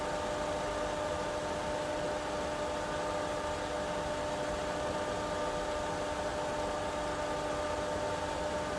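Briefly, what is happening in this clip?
Steady simulated jet engine and airflow noise inside a Boeing 737 Classic full flight simulator cockpit on a single-engine approach: an even rushing noise with several unchanging hum tones over it.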